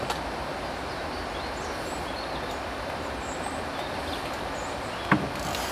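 Steady outdoor noise of a flowing river around a boat, with a few faint high chirps and a single sharp knock about five seconds in.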